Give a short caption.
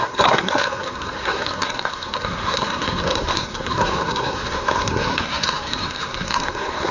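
Bicycle tyres crunching steadily over loose gravel as the bike rolls along.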